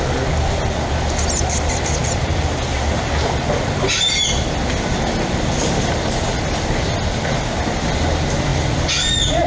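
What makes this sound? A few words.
bird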